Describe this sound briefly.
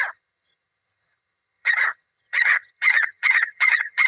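Grey francolin calling.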